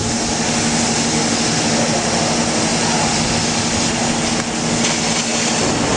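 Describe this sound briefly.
1000 W laser die-cutting machine running as its head cuts a plywood die board: a steady mechanical hum with an even hiss of air over it.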